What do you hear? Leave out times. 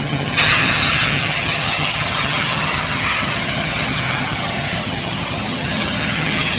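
Passing excursion train: a steady low rumble of the train rolling slowly by.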